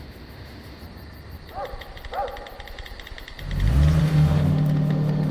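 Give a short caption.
Crickets chirping in a fast, even rhythm at night.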